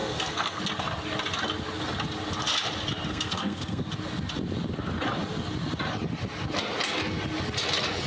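Hitachi excavator's diesel engine running under load as it dumps a bucket of soil into a steel dump-truck bed and swings back, with the rumble and clatter of earth and stones landing in the bed.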